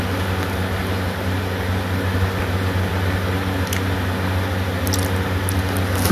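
A man chewing a peanut-butter-stuffed McGriddle over a steady low hum; about six seconds in he coughs suddenly and loudly as a mouthful goes down the wrong pipe.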